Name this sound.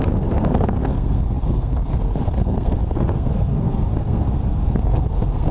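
wind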